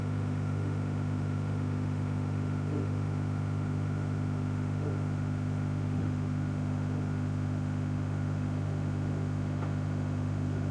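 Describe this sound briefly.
Steady low hum with a faint hiss underneath, unchanging throughout, typical of running aquarium equipment such as a pump.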